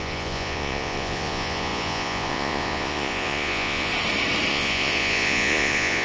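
Airbus A340-300's four CFM56 turbofans at takeoff thrust: a steady jet roar as the airliner runs down the runway and rotates, with a high jet whine growing louder over the last couple of seconds.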